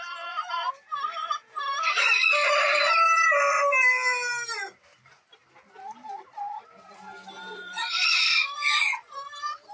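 Sussex rooster crowing once: a loud call of about three seconds whose pitch drops at the end. Hens cluck softly around it, and another short loud call comes near the end.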